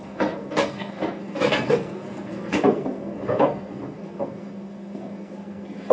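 Pool balls clicking and knocking on a pool table. A run of sharp knocks comes through the first four or five seconds, with one more near the end.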